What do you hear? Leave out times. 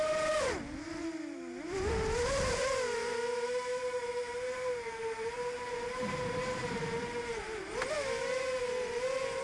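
Emax 250 Pro racing quad's four Sunnysky 2204 2300kv brushless motors on 5040 props, a loud steady whine heard from the onboard camera.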